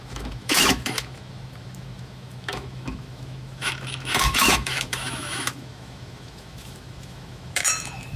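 Sharp metallic clicks and knocks from tools and parts on a Volvo Penta SX sterndrive as its top cover is unbolted with a cordless driver. There are about half a dozen separate knocks: a loud one about half a second in, a loud close pair near the middle, and one with a brief metallic ring near the end.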